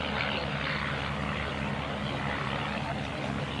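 Propeller-driven Van's RV-8 aircraft with Lycoming piston engines flying overhead in formation, a steady engine drone.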